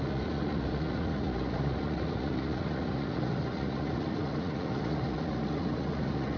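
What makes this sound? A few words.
motor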